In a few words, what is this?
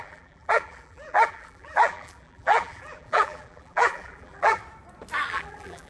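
dog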